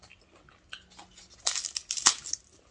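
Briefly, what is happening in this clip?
Close-up eating sounds.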